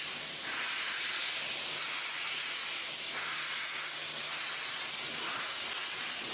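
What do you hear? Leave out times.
A steady loud hiss.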